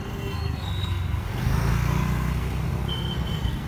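Street traffic: a steady motor-vehicle rumble, with a vehicle passing close and loudest about two seconds in.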